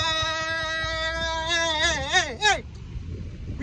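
A man's long, loud held yell on one steady pitch, which breaks into a wobbling warble, dipping three times, and stops about three seconds in. A low car-cabin rumble runs underneath.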